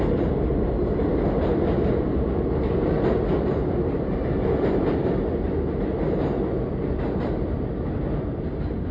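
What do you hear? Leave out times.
R211 subway train pulling out of the station.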